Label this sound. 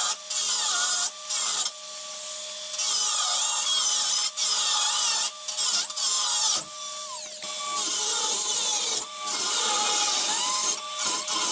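grinder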